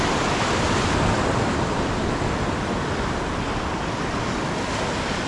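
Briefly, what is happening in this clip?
Ocean surf breaking and washing up a shallow sandy beach.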